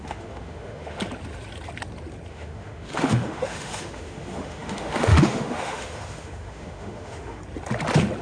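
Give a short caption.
Small waves lapping at a stony shore in a calm sea.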